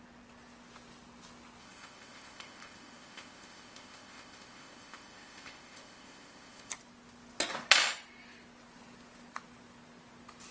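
Small hard plastic clicks and taps from a 1/6-scale action figure's leg and boot being handled and pressed together, a sharp click every second or two. About seven and a half seconds in comes a louder clatter: two quick clicks and a short scrape. A faint steady hum runs underneath.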